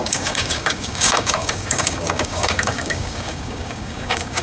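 Irregular sharp clicks and taps, about eight, as new retaining clips are pressed and popped into place under a lip.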